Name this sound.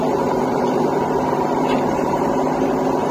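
backhoe loader engine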